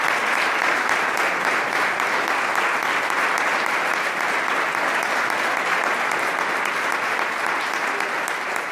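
Audience applauding, with one clapper close to the microphone standing out at a steady three to four claps a second. The applause slowly dies down.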